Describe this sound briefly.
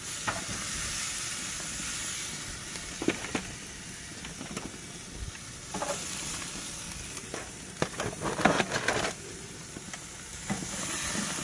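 Sausages and a pork roast in its juices sizzling on a propane gas grill, a steady high hiss.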